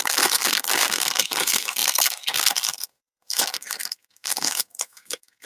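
Foil baseball card pack wrapper being torn open and crinkled by hand: a dense run of crackling for about three seconds, then a few scattered short crinkles.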